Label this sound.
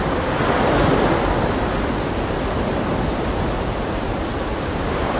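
ocean waves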